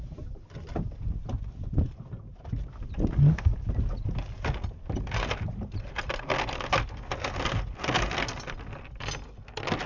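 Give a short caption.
Irregular knocks and clunks of gear being handled aboard a small sailing boat.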